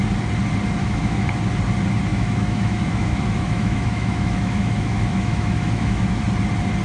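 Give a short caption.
Steady cabin drone of a Boeing 777-300ER taxiing, its GE90 engines at low taxi power: a low hum with a couple of faint steady whining tones over it.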